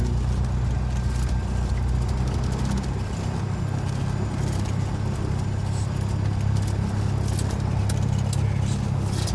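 A Cessna 172SP's Lycoming IO-360 four-cylinder engine and propeller running at low power, heard from inside the cabin; the engine note shifts about three seconds in.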